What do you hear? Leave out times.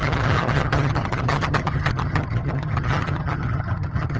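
Go-kart engine running as the kart drives over bumpy grass, with the frame rattling.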